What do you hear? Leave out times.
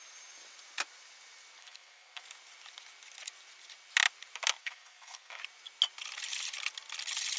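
Clinks, knocks and rattles of a plastic bucket, water jug and tools being handled while mixing ceramic glaze.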